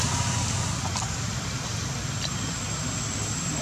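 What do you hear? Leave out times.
Steady low rumble of outdoor background noise.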